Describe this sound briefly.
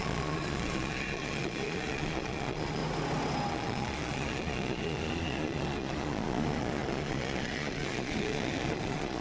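Japanese level-crossing alarm ringing in a fast, evenly repeating tone while a KiHa 47 diesel railcar rumbles up and passes close by, its wheels clattering over the rail joints.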